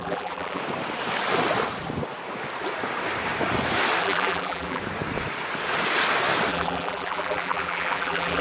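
Small Mediterranean waves breaking and washing up a sandy beach, the surf swelling four times, about every two and a half seconds.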